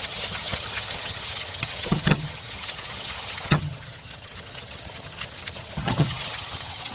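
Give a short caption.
Oyster pancake batter frying in oil in a nonstick frying pan: a steady sizzle, with scattered sharp clicks over it.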